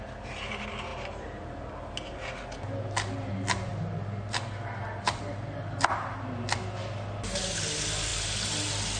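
A kitchen knife chopping spring onions on a wooden cutting board: about six sharp chops, irregularly spaced. Then, near the end, a tap runs full into a stainless steel pot.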